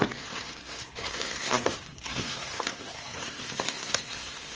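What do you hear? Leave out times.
Thin plastic bag and plastic pillow wrapping crinkling and rustling as they are handled and pulled apart.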